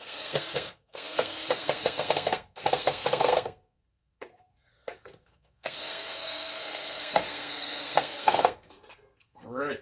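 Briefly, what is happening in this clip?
Cordless drill driving deck screws through a 2x4 leg into the 2x6 frame of a wooden stand.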